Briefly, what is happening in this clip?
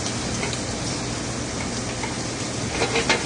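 Shrimp and chopped garlic sizzling in hot olive oil in a skillet on a gas burner: a steady frying hiss.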